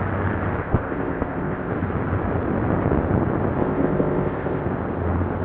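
Steady rumbling noise from a cable-laying barge and its machinery as strand pays out from the deck reel, with one sharp click about half a second in.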